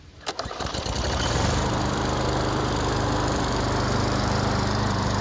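Husqvarna LC 140 S lawn mower's four-stroke engine starting: a sharp pull about half a second in, the engine catches at once and rises to a steady, loud run.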